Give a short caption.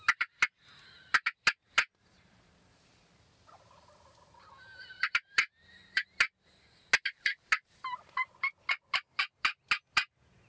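Wild turkey gobbler gobbling repeatedly: loud, rapid rattling gobbles in several runs.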